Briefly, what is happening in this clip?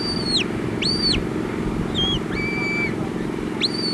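Sheepdog handler's whistle commands: a run of short, steady whistle blasts, some lower and some higher with a quick rise and fall at each end, directing a working sheepdog driving sheep. A steady low hum lies underneath.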